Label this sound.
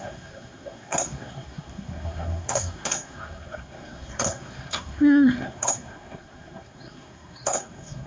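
computer keyboard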